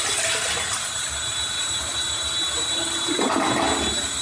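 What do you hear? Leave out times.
Crane Plumbing Galaxy tank toilet flushing.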